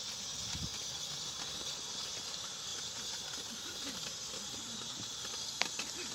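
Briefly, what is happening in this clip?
16mm-scale live steam locomotive running, giving a steady hiss of steam.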